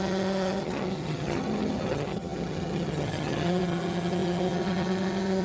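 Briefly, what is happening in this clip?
Onboard sound of a Lotus Seven-style clubman race car's engine at racing speed, held at high revs.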